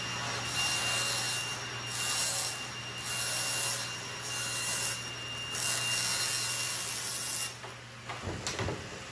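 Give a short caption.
Table saw cutting a sheet of quarter-inch plywood, the cut rising and falling in repeated surges as the sheet is pushed through.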